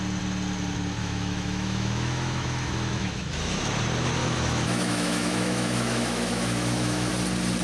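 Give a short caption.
Ride-on lawn mower engine running at a steady speed while mowing.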